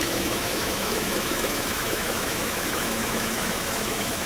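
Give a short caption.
Steady rush of water from a garden waterfall and water feature.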